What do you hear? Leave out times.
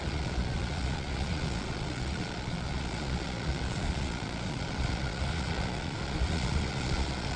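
Rough sea surf breaking over and around rocks.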